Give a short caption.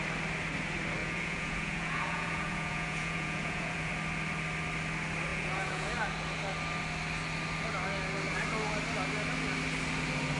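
S8 S468JP automatic edge banding machine running: a steady motor hum with an even hiss over it.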